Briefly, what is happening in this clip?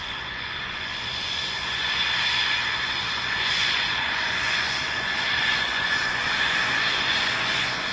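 F-16 fighter jet taxiing at low power, its single turbofan engine giving a steady high-pitched whine over a rushing hiss.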